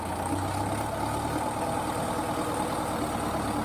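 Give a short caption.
Heavy truck engine idling steadily, with three brief abrupt dropouts where the sound cuts off and starts again.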